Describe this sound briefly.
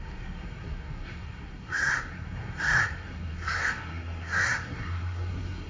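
Crow cawing: a run of four harsh caws.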